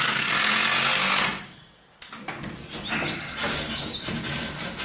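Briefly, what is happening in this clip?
Ratchet strap being worked, giving irregular ratcheting clicks as it is tightened to clamp the bracing against freshly glued panels.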